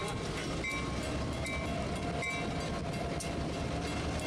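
EMD GP38-2 and SW1500 diesel locomotives rolling slowly past, their engines running with a steady rumble. A bell rings in a steady rhythm, a little more than once a second.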